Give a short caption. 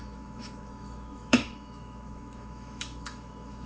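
A metal spoon clinking and scraping in a bowl as burrito filling is scooped into a tortilla: scattered light clicks, with one sharper clink late on, over a steady background hum.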